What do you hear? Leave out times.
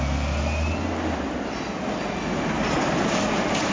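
Automated side-loader garbage trucks collecting curbside carts: the diesel engine runs and revs as the hydraulic arm grabs, lifts and dumps wheeled trash and recycling carts, with repeated clatters and bangs of the carts and falling trash.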